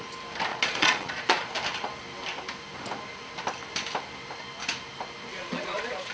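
Steel cargo tie-down chains and their tensioning devices clinking and clicking against an aircraft's metal cargo floor: a string of sharp metallic clinks, with a busier cluster near the end.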